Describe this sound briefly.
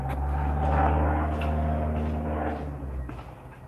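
A motor vehicle's engine hum passes by.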